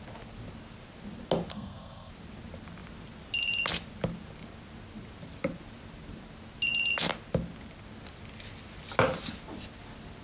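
Portable battery spot welder firing twice on a nickel strip: each time its buzzer gives a short beep and a sharp snap follows as the weld pulse goes through the strip, about three and seven seconds in. Between the welds the copper electrode tips click and tap against the strip.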